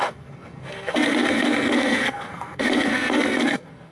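Airsoft electric rifle firing on full auto: two bursts of about a second each, half a second apart, starting and stopping abruptly.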